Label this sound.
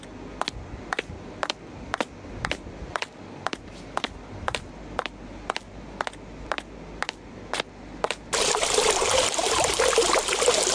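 pouring water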